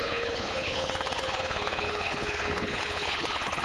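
Army Black Hawk helicopter passing low overhead: the main rotor blades beat fast and steadily over a constant turbine whine.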